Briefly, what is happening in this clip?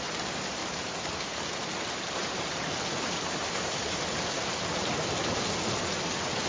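A steady, even hiss with no distinct strokes, strongest in the high range, getting slightly louder over the stretch.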